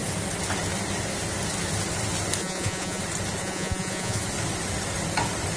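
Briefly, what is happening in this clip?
Diced red onion and minced garlic sizzling steadily in hot oil in a nonstick frying pan as they are stirred with a silicone spatula.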